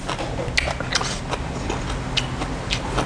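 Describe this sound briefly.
A man slurping janchi guksu, thin wheat noodles in broth, between stretches of chewing. Several long slurps come through.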